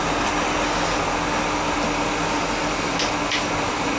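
Steady low hum and hiss of room background noise, with two faint short clicks a little past three seconds in.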